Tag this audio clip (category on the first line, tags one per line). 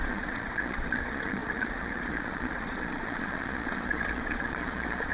Soundscapes > Nature
raspberry-pi
weather-data
nature
natural-soundscape
alice-holt-forest
data-to-sound
modified-soundscape
Dendrophone
field-recording
phenological-recording
soundscape
sound-installation
artistic-intervention